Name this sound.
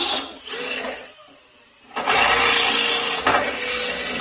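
power tool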